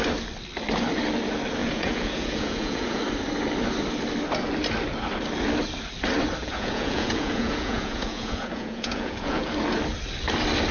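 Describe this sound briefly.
Mountain bike ridden over a dirt singletrack: a steady rumble of tyres rolling on the packed trail.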